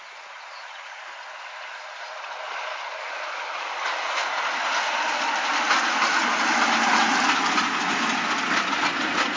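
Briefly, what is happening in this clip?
Class 33 diesel locomotive hauling passenger coaches.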